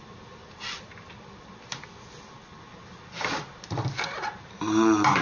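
Tabletop handling noises: a couple of faint clicks, then a cluster of knocks and rustles in the last two seconds, with a short pitched sound among them.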